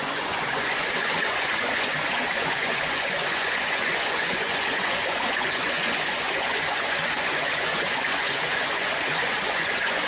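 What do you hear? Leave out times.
Creek water flowing and rippling over rocks, a steady rushing hiss.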